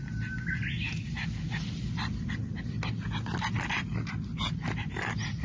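A pug panting and sniffing close to the microphone, a run of short quick breaths loudest in the middle.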